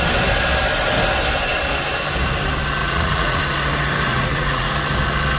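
Belt grinder running, its abrasive belt grinding the edge of a steel knife blank cut from a tractor plow, a steady hiss of metal on the belt. A low steady hum comes in about two seconds in.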